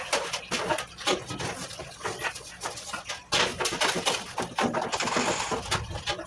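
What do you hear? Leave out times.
Household cleaning noises: scattered clicks, knocks and wiping as a gas stove and the wall behind it are cleaned by hand.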